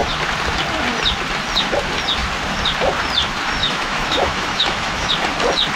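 Chickens: a steady run of short, high, falling peeps, about two to three a second, with faint lower clucks, over a steady hiss.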